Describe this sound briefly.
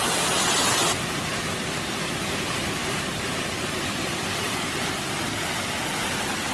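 Waterfall rushing: a loud, steady wash of falling water.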